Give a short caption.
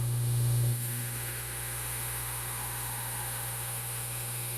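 2x72 belt grinder (Wilmont LB1000) running, with steel knife blades being ground against the abrasive belt.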